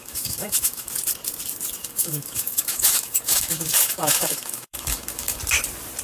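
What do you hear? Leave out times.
Plastic snack wrapper crinkling and rustling in short, irregular crackles as it is handled.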